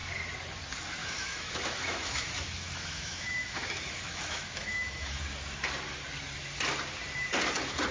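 Radio-controlled touring cars racing, their motors whining up and down in pitch as they speed up and slow down. A few sharp knocks near the end.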